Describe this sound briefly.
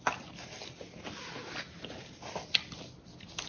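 Close-miked eating sounds: biting and crunchy chewing with sharp crackles as a cooked shrimp's shell is peeled by hand.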